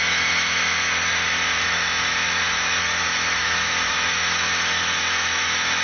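20 kW electric outboard motor running steadily: an even, unchanging whirr.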